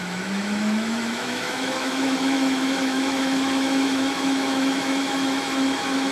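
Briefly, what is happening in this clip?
High-powered countertop blender blending a vegetable green smoothie.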